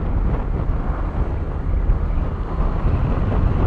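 Steady low rumble of wind on a motorcycle-mounted camera microphone fitted with a furry wind cover, mixed with the motorcycle's running and road noise at low road speed.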